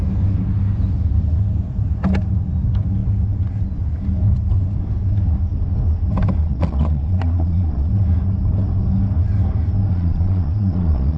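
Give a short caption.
Steady low rumble of a bicycle being ridden along a paved trail, from tyre noise and air moving past the microphone, with a few sharp clicks or knocks from bumps along the way.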